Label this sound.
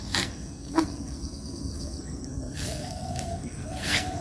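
cricket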